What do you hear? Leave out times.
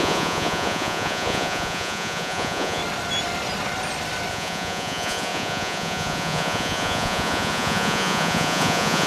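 Iyotetsu suburban electric train running through a level crossing, its wheels clicking over the rail joints, with a steady high-pitched tone over the top.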